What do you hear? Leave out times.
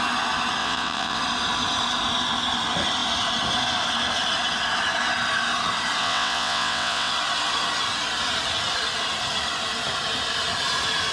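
LNER A3 Pacific steam locomotive 60103 Flying Scotsman hissing steam steadily as it approaches at low speed.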